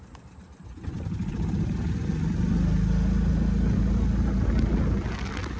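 A motor vehicle's engine running close by: it comes up loud about a second in, after a single knock, and holds a steady low drone.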